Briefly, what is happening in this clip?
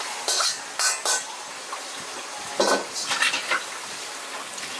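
Metal pots and utensils clattering in a working ramen-shop kitchen during soup preparation: several bursts of clinks and knocks over a steady background hiss.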